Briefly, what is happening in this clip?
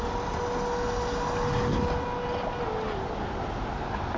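A motor vehicle's engine running.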